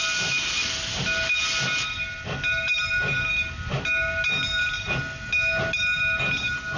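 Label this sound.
steam locomotive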